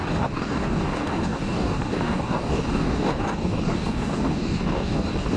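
Wind buffeting the microphone: a steady low rushing noise.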